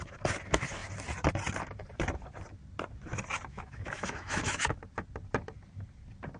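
Cardboard packaging scraping and rustling as an inner cardboard box is slid out of a processor's retail box and its contents are unpacked, with sharp clicks of handled packaging. About five seconds in the handling thins out to scattered clicks.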